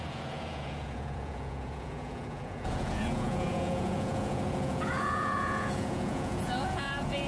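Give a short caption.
Air-cooled flat-four engine of a lifted VW Baja Bug running while the car drives, heard from inside the cabin.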